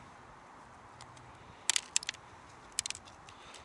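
Knife cutting into a fresh yellow Primo pepper, giving a few faint crisp clicks and crackles of splitting flesh: a cluster about two seconds in and a couple more about a second later.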